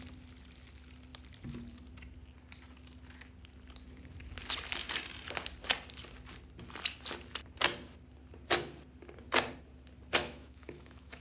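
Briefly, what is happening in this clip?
Hands squeezing and kneading a thick mass of glittery slime mixed with clay: irregular sticky crackling and sharp clicks as air pockets in the slime pop.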